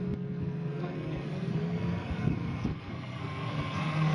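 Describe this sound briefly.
First-generation Renault Clio's four-cylinder engine running as the hatchback pulls away and accelerates.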